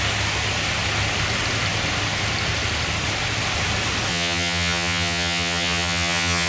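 Steady beach ambience: an even hiss with a low rumble beneath it and no distinct events.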